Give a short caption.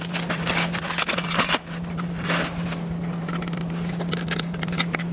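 Close-up eating sounds of cheesy macaroni: wet chewing and a metal fork scraping and clicking against an aluminium foil tray.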